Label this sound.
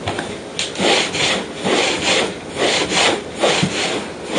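cloth rubbing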